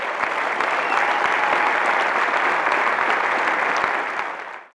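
Auditorium audience applauding, swelling in the first second and holding steady, then cut off abruptly near the end.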